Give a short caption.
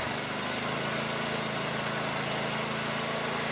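The used replacement engine in a John Deere LX288 lawn tractor running steadily, freshly swapped in and hooked up.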